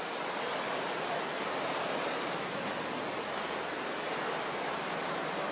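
Steady rushing noise of a speedboat under way, water and air streaming past the boat.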